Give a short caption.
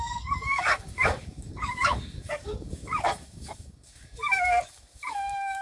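Dogs whining and yipping over and over as they strain against each other on a three-way tug rope.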